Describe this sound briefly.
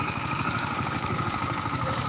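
Two-wheel power tiller's single-cylinder diesel engine running steadily with a fast, even chugging.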